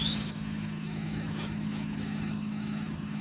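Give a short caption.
A heating oil tank's vent alarm whistle sounding as oil is pumped in through the fill pipe.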